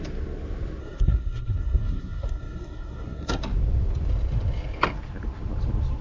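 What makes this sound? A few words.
wind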